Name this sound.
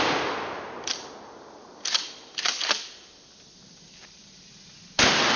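shotgun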